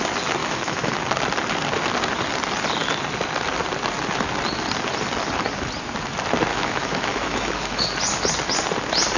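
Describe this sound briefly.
Steady rain falling on stone paving and gravel.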